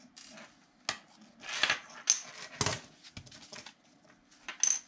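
Hard plastic end cap being worked off a tubular solar power bank's casing and handled on a tabletop: irregular clicks, knocks and rubbing, with several louder knocks between about two and three seconds in.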